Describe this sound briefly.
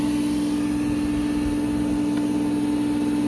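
Sun Joe 15-amp electric chipper-shredder running with a steady motor whine as straw and manure are fed through.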